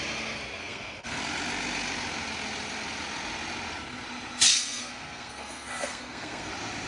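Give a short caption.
Mack LEU garbage truck running as its Labrie Helping Hand automated side arm tips recycling carts into the hopper, with the engine and hydraulics working steadily and the truck moving between stops. Air brakes hiss a few times.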